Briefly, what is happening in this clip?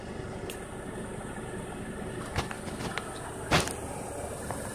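Mercedes-Benz car engine idling steadily.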